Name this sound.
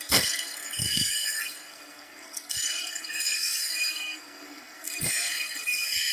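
saw sharpener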